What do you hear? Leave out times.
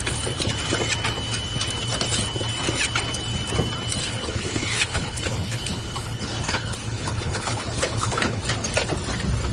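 Automated PCB glue-dispensing and conveyor line running: a steady machine hum with frequent clicks and knocks.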